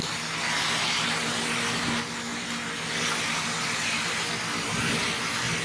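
Steady background hiss with a faint low hum beneath it and a few soft ticks.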